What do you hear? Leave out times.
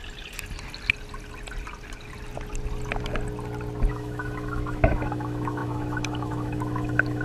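Aquarium water trickling and splashing at the open tank's surface.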